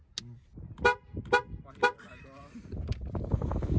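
Car horn of a GMC SUV tooting three short times, about half a second apart, right after a countdown. A steady rushing noise follows near the end.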